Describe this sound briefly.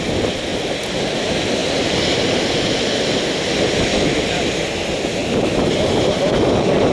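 Surf washing onto a beach.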